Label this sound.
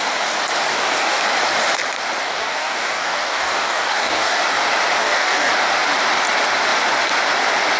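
river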